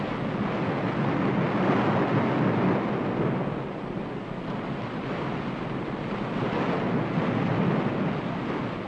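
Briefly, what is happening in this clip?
Ocean surf.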